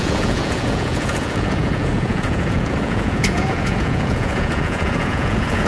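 Trucks driving on a town street: a steady, loud low rumble of engine and road noise.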